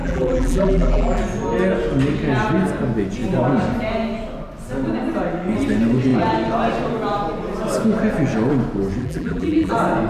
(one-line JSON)
{"title": "Secret listening to Eurydice, Celje, Slovenia - Public reading 8", "date": "2013-02-08 18:33:00", "description": "sonic fragment from 33m34s till 38m07s of one hour performance Secret listening to Eurydice 8 and Public reading 8, at the occasion of exhibition Hanging Gardens by Andreja Džakušič", "latitude": "46.23", "longitude": "15.26", "timezone": "Europe/Ljubljana"}